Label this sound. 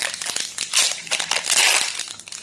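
booster pack wrapper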